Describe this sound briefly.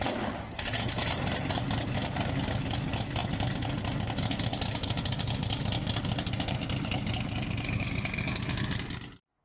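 Car engine revving.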